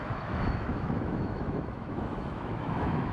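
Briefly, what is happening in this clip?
Boeing 767-300 jet engines running loud and steady on the runway.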